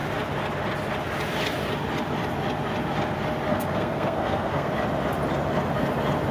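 Diesel-electric locomotive rolling slowly past at close range, its engine running over the steady rumble of wheels on the rails.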